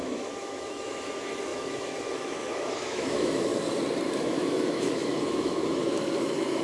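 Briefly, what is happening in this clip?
Steady mechanical din of radio-controlled model trucks and construction machines running.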